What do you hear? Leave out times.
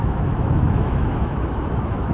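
City street ambience.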